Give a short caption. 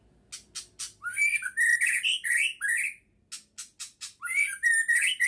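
Male white-rumped shama singing.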